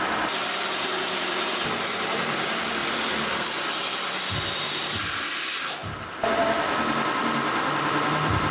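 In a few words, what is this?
belt grinder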